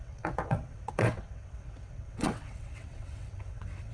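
Craft scissors handled and set down on a cutting mat: four short sharp clicks and knocks, the loudest about a second in.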